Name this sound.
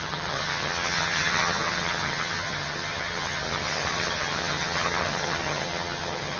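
ocean waves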